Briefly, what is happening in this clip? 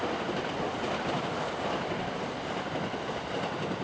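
A train on the Hokuriku Main Line passing over a level crossing, its wheels clicking over the rail joints.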